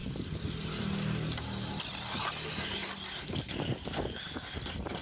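Small electric motor of a Tamiya Mini 4WD car whirring, with clicking and rattling of the little car against the gravel and the plastic track.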